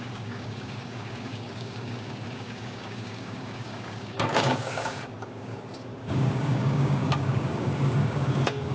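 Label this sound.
water, meat slicer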